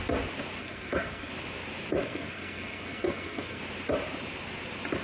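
Fingernails picking and prying at the sealed flap of a cardboard box, making short sharp clicks about once a second at uneven intervals. The box is stubborn to open.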